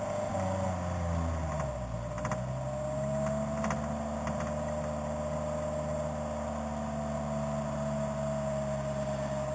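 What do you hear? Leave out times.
A vehicle engine running at a steady pitch.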